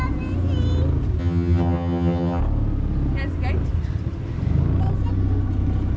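Small outboard motor on an aluminium dinghy running steadily at low throttle while trolling against a strong outgoing current; its note gets louder about two seconds in.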